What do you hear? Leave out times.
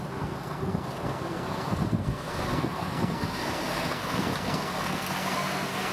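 Narrow-gauge diesel locomotive running past at close range as it pulls its coaches into the station, a steady engine note over the noise of the coaches' wheels on the rails.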